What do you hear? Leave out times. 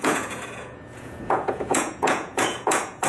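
Hammer striking a copper pipe brace to wedge its flattened ends tight into wooden floor joists.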